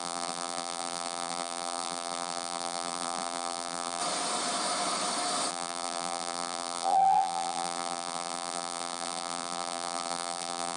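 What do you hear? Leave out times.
Steam hissing steadily from a standing steam locomotive, with a faint steady tone in the hiss. Late on there is one short, louder blast.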